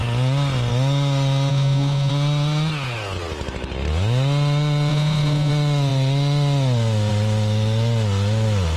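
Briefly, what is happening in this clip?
Gas chainsaw cutting trees, the engine held at high revs through long cuts and dropping briefly in pitch between them.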